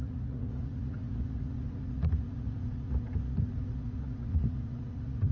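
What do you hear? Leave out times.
A few scattered clicks and taps from a computer keyboard and mouse.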